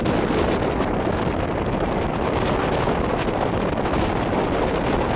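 Wind buffeting the microphone over choppy sea, a steady loud rushing noise with no distinct events.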